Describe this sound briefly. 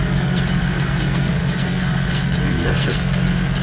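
Car heard from inside the cabin: a steady low rumble of engine and road noise while driving.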